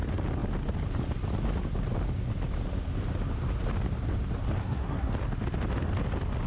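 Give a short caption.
Steady wind rushing over the microphone of a motorcycle at highway cruising speed, with the Benelli TRK 502X's parallel-twin engine running underneath.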